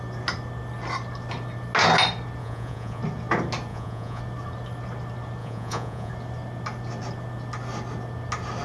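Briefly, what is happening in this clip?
Steel angle iron being handled and set in a bandsaw vise: scattered light metal clinks and knocks.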